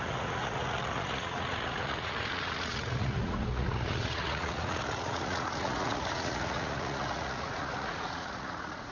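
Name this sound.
diesel locomotive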